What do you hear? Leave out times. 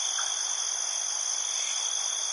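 Chorus of crickets trilling steadily, layered at several high pitches, with faint short clicks scattered through it.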